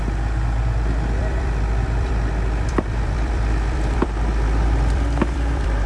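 Bulldozer's diesel engine running steadily, with a few sharp metallic clanks about halfway through.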